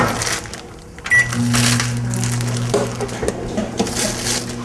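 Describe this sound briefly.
Dishes and a plate clattering on a kitchen counter.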